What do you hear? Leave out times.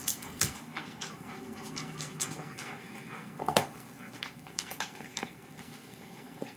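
Dog breathing faintly with its mouth open, with scattered soft ticks and taps.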